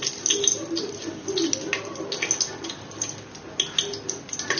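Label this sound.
sizzling oil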